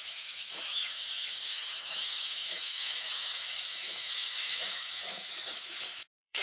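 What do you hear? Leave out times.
Mutton masala and vegetables sizzling as they fry in a kadai while being stirred with a metal spatula.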